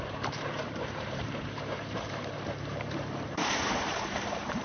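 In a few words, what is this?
dog splash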